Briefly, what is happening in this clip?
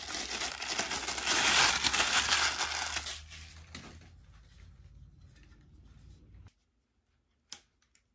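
Close handling noise while a selfie stand is set up.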